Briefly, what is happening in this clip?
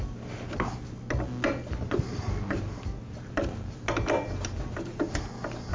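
Screwdriver turning the steel screws that hold a backpack blower's muffler.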